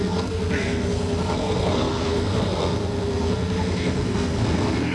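ATV engine running steadily under load as the quad churns through deep mud, with a steady whine riding over the rapid low rumble.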